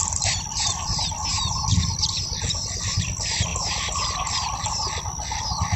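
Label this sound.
baby bird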